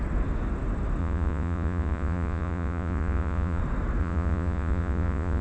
with crickets, car traffic and train